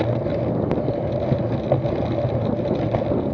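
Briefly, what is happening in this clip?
Cyclocross bike being ridden over rough ground.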